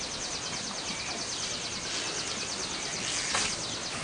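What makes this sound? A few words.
dove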